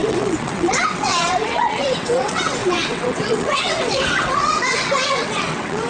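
Zoo visitors' voices: children and adults chattering and calling out, several at once.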